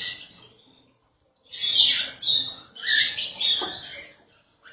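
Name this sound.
cockatiel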